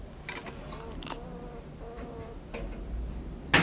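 A baby squirrel moving about over drop-ceiling tiles and ductwork: a few light scratches and clicks, then one sharper knock near the end.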